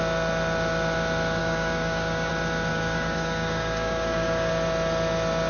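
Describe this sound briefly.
Walter M3024 face mill, 50 mm with six LNHU inserts, taking a finishing cut in 42CrMo4 steel: a steady, even humming tone with a row of overtones over a low rumble.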